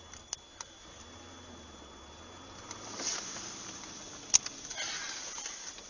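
Vehicle cabin noise on a dashcam recording: a steady hiss with a constant high tone and a low hum that fades about three and a half seconds in. A few sharp clicks and rattles sound, the loudest about four seconds in, with brief rustling swishes around two and a half and four and a half seconds in.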